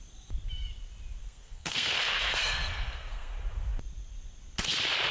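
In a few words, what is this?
rifle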